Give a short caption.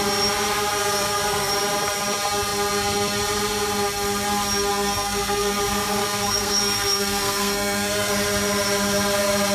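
Quadcopter drone's propellers humming steadily as it hovers, one buzzing tone with many overtones.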